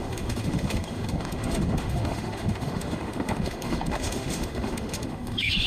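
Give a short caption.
Mountain bike riding over a rocky dirt trail: a steady rumble of the tyres with irregular knocks and rattles from the bike.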